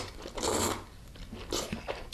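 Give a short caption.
Hot instant cup-ramen noodles being slurped in repeated short bursts, with chewing in between.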